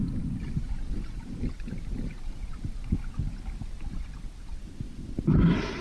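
Muffled underwater rumble of water moving past a camera held by a swimming spearfisher, with a brief louder burst about a second before the end.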